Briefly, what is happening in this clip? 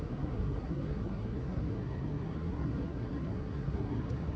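Steady low rumble of an Airbus A320 airliner's engines and airflow, holding an even level.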